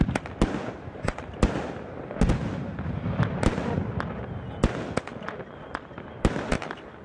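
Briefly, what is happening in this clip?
Consumer firework barrage cakes (Celtic Fireworks 6 Pack) firing.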